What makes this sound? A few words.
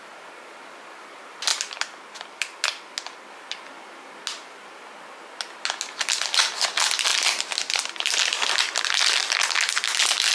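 plastic packaging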